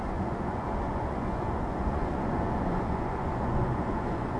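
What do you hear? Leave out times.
Car driving on a highway: steady road and tyre noise.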